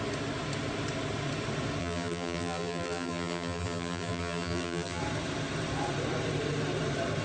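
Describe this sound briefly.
Steady mechanical hum of a running motor or fan: a constant low drone with hiss above it, starting suddenly and holding even throughout, with a few faint clicks.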